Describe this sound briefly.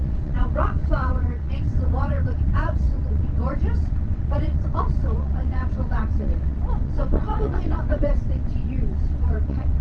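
Steady low rumble of a moving tour coach heard from inside the passenger cabin, with people talking over it throughout.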